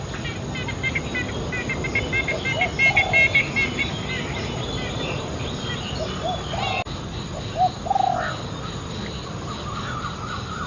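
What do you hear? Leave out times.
Wild birds calling.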